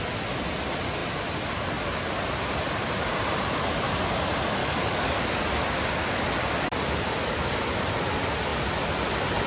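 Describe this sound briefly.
Fukiware Falls, a wide, low waterfall.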